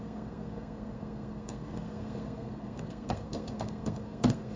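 Computer keyboard typing: a lone keystroke, then a quick run of key clicks in the last two seconds, over a faint steady hum.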